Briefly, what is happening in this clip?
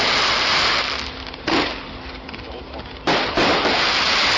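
Fireworks display firing in volleys.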